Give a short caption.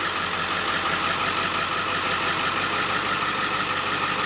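Ford F-350 diesel pickup engine running steadily at idle.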